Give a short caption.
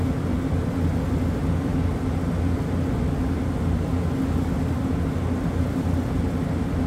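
Refrigeration compressors and condenser fans running with a loud, steady hum.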